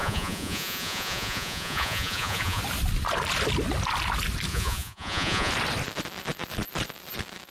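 Muddy paddy-field water splashing and sloshing as hands work rice seedlings in it, with a cluster of louder splashes about two and a half to three and a half seconds in. After a break a little past halfway, a quick run of short splashes as seedlings are pushed into the flooded mud.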